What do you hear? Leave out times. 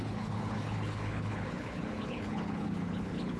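Ducklings peeping in short high chirps as they paddle about in a tub of water, over a steady low hum.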